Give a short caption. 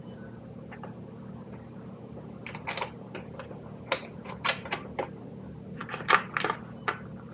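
Irregular plastic clicks, taps and knocks as the blue plastic fan guards of a Bohn walk-in cooler evaporator are handled and snapped back into place, over a steady low hum.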